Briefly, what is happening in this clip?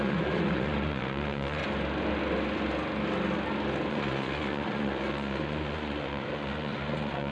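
A steady mechanical drone with a low hum that does not change, a running machine in the background.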